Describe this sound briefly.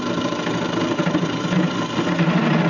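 Gouge cutting into a spinning oak blank on a wood lathe: three long cuts.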